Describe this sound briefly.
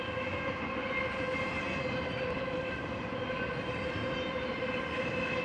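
Double-stack intermodal container cars of a freight train rolling past: a steady rumble of steel wheels on rail, with a high-pitched ringing tone held at one pitch throughout.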